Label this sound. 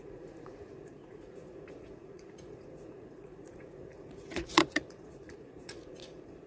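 utensil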